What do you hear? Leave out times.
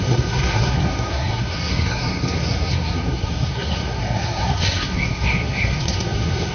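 Birds chirping a few times over a low, steady outdoor rumble, with faint water trickling.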